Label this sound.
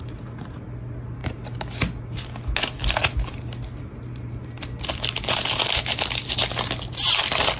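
card pack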